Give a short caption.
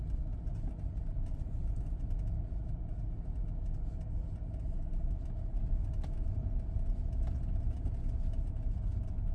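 SsangYong Rexton Sports pickup's diesel engine pulling steadily in low-range four-wheel drive up a steep off-road climb.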